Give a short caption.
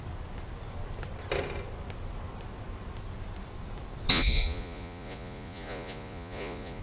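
Sparse faint clicks and taps from a rosy-faced lovebird moving about its wire cage.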